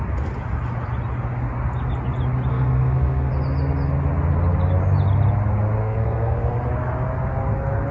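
Distant engine drone, a low steady hum, with a fainter pitched tone rising slowly from a few seconds in. Faint, brief bird chirps come over it.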